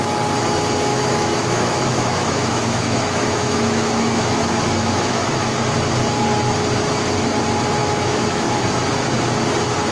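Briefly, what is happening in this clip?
A running corn-puff ring roasting line, with its rotary drum roaster and conveyors, gives a steady machine noise with a faint hum held underneath.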